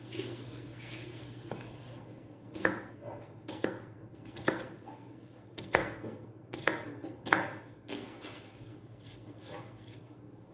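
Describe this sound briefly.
Kitchen knife chopping a red onion on a cutting board.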